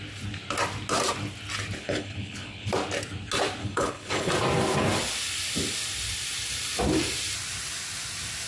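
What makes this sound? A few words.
stir-frying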